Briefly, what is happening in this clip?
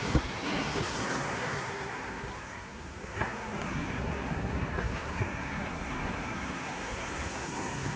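Sea surf breaking and foamy water washing in at the shoreline, a continuous rushing noise.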